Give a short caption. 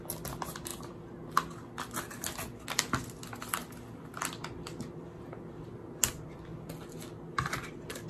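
Sharp clicks and taps of a metal fork against a plastic yogurt tub and lid as the yogurt is scraped and the tub opened and handled on a table.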